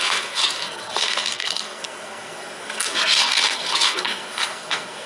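Spoon scraping and clinking in a bowl of dry Cheerios as they are eaten, in several short spells of crunchy scraping with sharp clicks.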